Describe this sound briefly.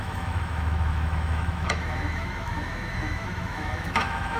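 Screen protector cutting plotter running through a cut: its motors hum and whine in steady tones that shift in pitch as the cutting head travels, with about five sharp clicks along the way.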